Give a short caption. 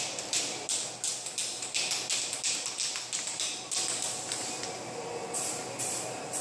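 Aerosol spray can of etch primer hissing in many short bursts.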